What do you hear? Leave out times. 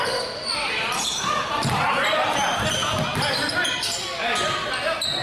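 Basketball game on a hardwood gym floor: the ball bouncing and players calling out to each other, echoing in a large hall.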